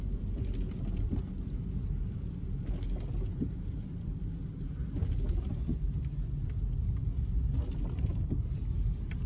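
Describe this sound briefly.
Steady low rumble of a car driving on a wet road, heard inside the cabin, with scattered taps of raindrops on the windshield.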